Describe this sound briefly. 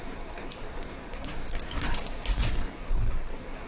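Typing and clicking on a computer keyboard, irregular key strokes with some dull thuds.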